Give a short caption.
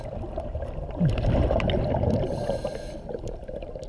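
A diver breathing through a diving regulator underwater.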